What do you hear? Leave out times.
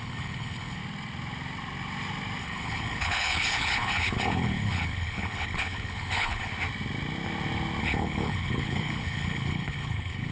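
ATV engines idling.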